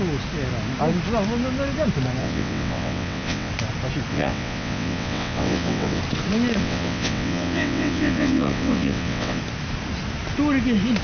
Lithuania, Utena, men cutting a tree
men cutting firewoods
25 October, ~14:00